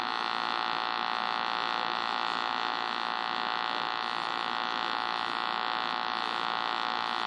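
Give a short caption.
AC TIG welding arc on aluminum, a steady buzz from the alternating current, which is set somewhere between 60 and 80 hertz.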